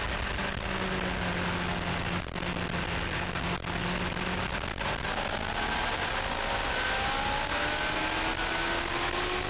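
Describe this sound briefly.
Motorcycle engine under load at speed on a race track, heard from an onboard camera. Its pitch rises as it accelerates.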